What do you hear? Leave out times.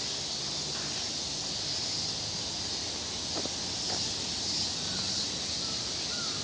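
Cicadas singing in a steady high-pitched chorus, with a faster pulsing shimmer above it.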